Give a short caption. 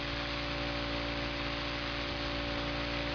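Pressure washer's engine running steadily under the loud hiss of its high-pressure water spray hitting house siding.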